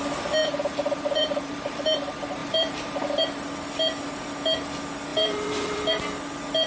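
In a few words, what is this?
medical monitor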